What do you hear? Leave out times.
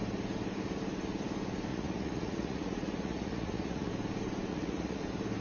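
Steady mechanical drone of a running machine, an even hum that does not change.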